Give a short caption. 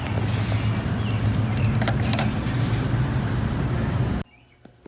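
Outdoor ambience: a steady high-pitched insect trill over a low steady rumble.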